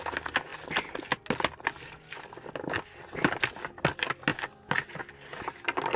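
Close handling noise: a string of irregular sharp clicks and crackles, a few a second, as hands work with bait packets and tackle.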